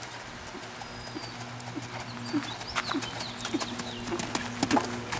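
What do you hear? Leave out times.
Horse's hooves striking a gravel arena at a walk, irregular clip-clop hoofbeats.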